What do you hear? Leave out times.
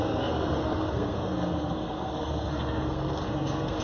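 A single-deck bus's diesel engine and drivetrain heard from inside the passenger saloon while the bus is driving. The engine note rises several times as the bus accelerates, over steady road noise.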